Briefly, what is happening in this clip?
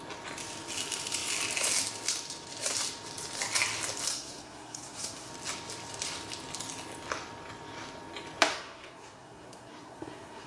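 Close-up mukbang eating sounds: cabbage wraps and vegetables bitten and chewed, with metal chopsticks clicking against stainless steel trays and a bowl. Many small clicks, with a couple of sharper clacks among them.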